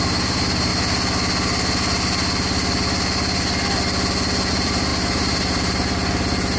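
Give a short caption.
Sawmill vertical band saw and its drive running steadily while a long mahogany plank is ripped along the blade, a constant even drone with no pauses.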